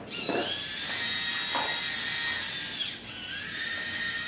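Robot arm's elbow servo motor whining as it drives the forearm through its range, in two movements of about three seconds each with a brief pause between. The pitch rises as each movement starts, holds steady, and drops away as it stops.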